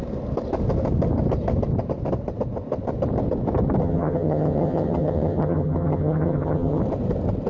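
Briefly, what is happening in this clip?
Longboard wheels rolling over a concrete sidewalk: a steady rumble with a rapid clatter of small ticks.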